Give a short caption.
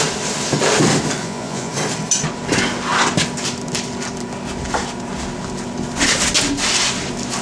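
Metal clattering and scraping while a hot steel bar is handled at the forge.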